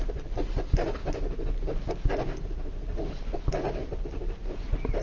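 Hero 360 fountain pen's tiny four-sided metal nib scratching across notebook paper in quick cursive strokes, with small irregular clicks among the strokes. The nib is scratchy in every direction, its eight edges unsmoothed, and the pen clicks in some directions from something loose inside.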